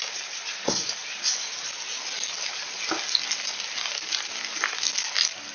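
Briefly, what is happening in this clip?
Meat-stuffed eggplant and sweet potato stacks frying in oil in a nonstick frying pan.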